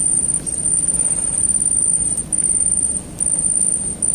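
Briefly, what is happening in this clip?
An insect trilling in one high, steady tone broken by short gaps, over a faint low rumble with a few light clicks.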